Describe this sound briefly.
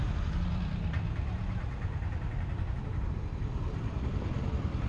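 Street traffic with tuk-tuk, motorbike and car engines running and idling, over a steady low rumble.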